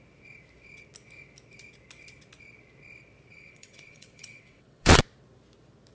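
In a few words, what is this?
cricket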